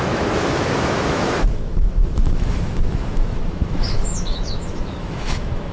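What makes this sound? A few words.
water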